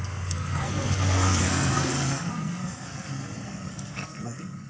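Diesel truck engine idling steadily, with a louder, rushing swell from about one to two and a half seconds in.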